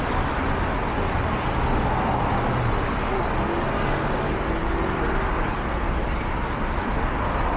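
City street ambience: steady traffic rumble, with a faint engine hum showing partway through.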